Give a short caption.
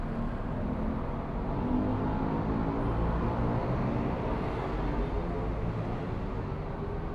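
Engines and road noise of slow city traffic, heard from a motor scooter.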